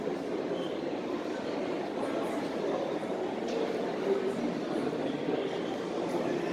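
Steady din of a busy indoor exhibition hall: a low murmur of many distant voices over even background noise, with no single sound standing out.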